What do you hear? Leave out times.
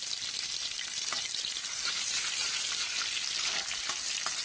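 Sliced onions sizzling in hot oil in a kadhai.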